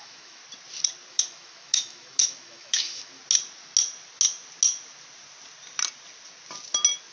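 A hammer striking a wrench on the flywheel nut of a Honda EP1000 generator to break the nut loose: nine sharp metallic ringing blows, about two a second. One more blow comes about a second later, then a few lighter ringing clinks of metal near the end.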